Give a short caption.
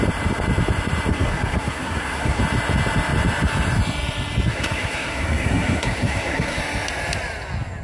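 Kemper 2000 W electric weed burner, a hot-air blower, running steadily with a fan-like hiss and a faint hum.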